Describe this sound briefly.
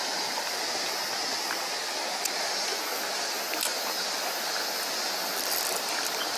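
Mountain stream running over rocks.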